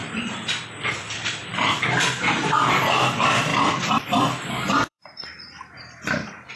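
Domestic pigs grunting in short, irregular grunts; the sound breaks off abruptly about four and a half seconds in and only faint grunts follow.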